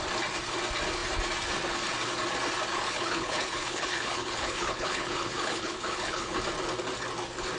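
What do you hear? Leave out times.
Mud Mixer concrete mixer running, with a steady gritty rattle of concrete mix churning through it over a low motor hum.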